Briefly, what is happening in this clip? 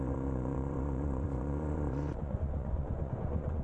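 Motorcycle engine running steadily at cruising speed, heard from on board the bike.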